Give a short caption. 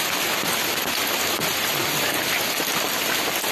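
Steady rain falling on vegetation, an even hiss with scattered single large drops striking sharply close by.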